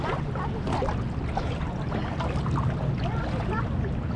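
Water sloshing and gurgling in a shallow lagoon, with a low steady hum underneath.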